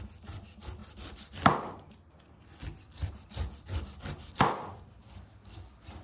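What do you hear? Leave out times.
Large kitchen knife sawing through the tough skin of a whole pineapple on a wooden cutting board.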